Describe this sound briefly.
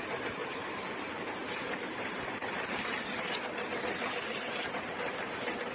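Automatic bottling line running: the conveyor and labeling machine make a steady mechanical clatter of fine rapid clicks over a hiss.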